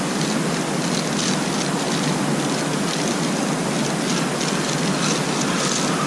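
Steady outdoor background noise, an even low hiss and hum, with a few faint short rustles.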